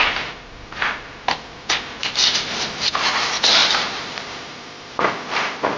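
A cardboard box scraping and rustling on a hard floor as a kitten pushes into it and scrabbles. There are irregular knocks, with a couple of sharper ones in the second half.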